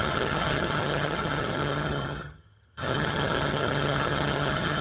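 Hot air balloon propane burner firing with a loud, steady rushing noise. It cuts out about two and a half seconds in, then fires again for a second blast.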